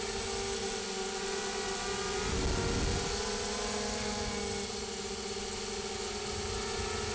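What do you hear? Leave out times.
FPV multirotor's brushless motors and propellers whining steadily, heard from the action camera mounted on the craft, with the pitch of the tones shifting slightly as the throttle changes.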